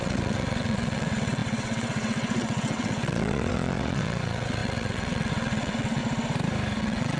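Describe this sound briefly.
Pit bike's single-cylinder engine running hard on a dirt trail, repeatedly revving up and falling back as the rider works the throttle, heard close from on the bike.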